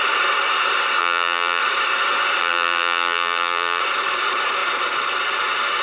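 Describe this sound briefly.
Galaxy Pluto CB radio receiving steady band static on an empty channel, played through its speaker: no station is transmitting, only the hiss of the band.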